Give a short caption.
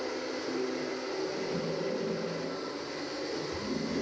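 Beetleweight combat robots' electric motors whirring steadily, with the pitch shifting as the robots drive and push against each other.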